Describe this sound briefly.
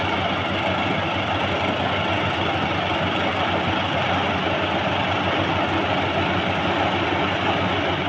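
Crown CCH 106 rice combine harvester running steadily under load as it cuts a standing rice crop, its engine and working mechanism giving a continuous dense mechanical noise.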